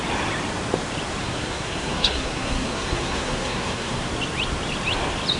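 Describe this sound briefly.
Outdoor bush ambience: a steady background hiss with scattered short bird calls and chirps, and a few faint clicks.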